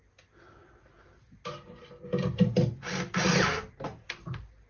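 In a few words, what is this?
cordless drill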